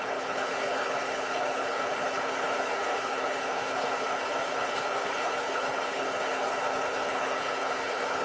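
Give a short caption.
Steady hiss with a faint steady hum, even throughout.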